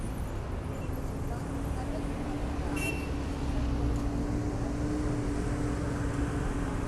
Estadio Hernando Siles - Hernando Siles
por Fernando Hidalgo